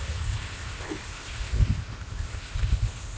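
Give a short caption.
Water splashing and trickling down a small rock waterfall into a backyard koi pond, as an even rushing hiss.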